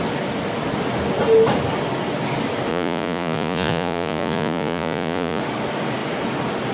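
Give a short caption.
PWL ProCat rake-type fine screen in operation: wastewater rushing through its 2 mm screen bars while the rake mechanism runs, a loud steady rushing rumble.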